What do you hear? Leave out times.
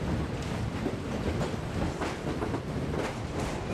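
Budd R32 subway train running past along the platform: a steady rumble with many quick clicks of wheels over rail joints.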